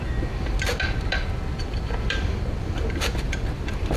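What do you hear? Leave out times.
Metal parts of a small lawn mower engine clinking and knocking against each other as it is being taken apart by hand. There are about eight separate sharp clicks.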